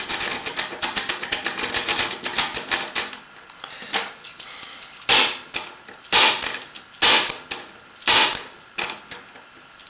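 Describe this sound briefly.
Metal clicking and tapping at an Asec pin-tumbler lock cylinder during lock bumping.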